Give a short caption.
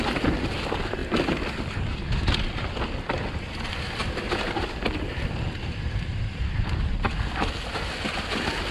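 Wind buffeting the microphone over the steady rumble and rattle of a bike rolling down a leafy dirt trail, with scattered small clicks and knocks.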